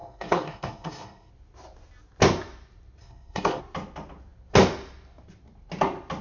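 Drop section of a chiropractic drop table snapping down under the adjustment thrust during a hip adjustment: three sharp thunks about two and a half seconds apart, each preceded by a few lighter clicks and knocks.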